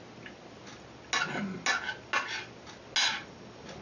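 A metal spoon clinking and scraping against a plate while scooping up food: four sharp strokes, the loudest about three seconds in.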